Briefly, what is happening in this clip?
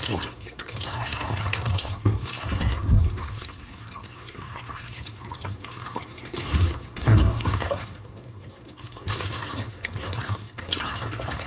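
Tap water running into a sink with repeated splashing as water is scooped up and splashed onto the face during face washing.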